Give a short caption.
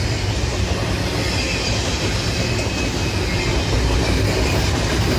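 Double-stack container cars of a BNSF intermodal freight train rolling past close by.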